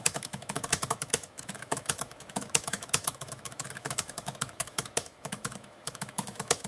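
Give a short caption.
Typewriter being typed on steadily: a fast, dense run of keystrokes.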